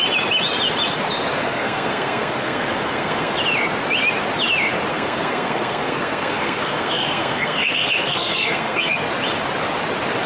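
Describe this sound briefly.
Birds chirping in short scattered phrases over a steady hiss.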